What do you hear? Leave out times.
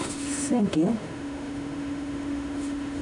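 Paper being handled and rubbed against an ink pad: scattered rustles, scrapes and light taps, over a faint steady hum.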